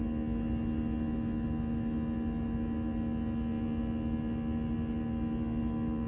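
Cabin noise of an Airbus A321's CFM56 turbofan engines at takeoff power in the initial climb just after liftoff: a steady, loud engine drone with strong low humming tones.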